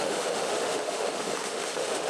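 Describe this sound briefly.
A steady hiss.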